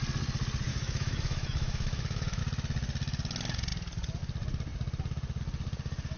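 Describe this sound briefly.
Trials motorcycle engine running at low revs, with short throttle blips and a few sharp knocks.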